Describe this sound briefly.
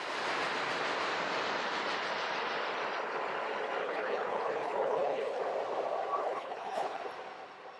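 Double-stack freight train rolling past close by.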